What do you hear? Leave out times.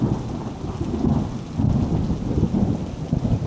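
Low rumble of thunder, rolling and swelling and fading in waves.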